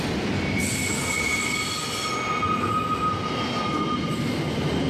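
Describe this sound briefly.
Freight train's container wagons rolling past at speed: a steady rumble of steel wheels on the rails, with high-pitched wheel squeals that come and go.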